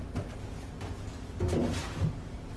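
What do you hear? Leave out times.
Groceries being put away in a wooden kitchen pantry cupboard: a string of scattered knocks and clunks as items are set on the shelves and the cupboard is handled.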